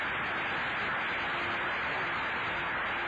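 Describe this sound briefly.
Steady hiss of static, like a radio between stations, with a faint low whistle coming and going in it.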